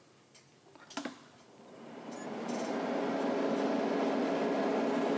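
A click as the TIG welding machine is switched on, then its cooling fan spins up over about two seconds to a steady hum.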